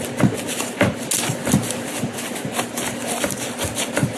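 Paper towels rustling and crinkling as they are pressed and patted onto raw chicken pieces, with several soft, irregular pats.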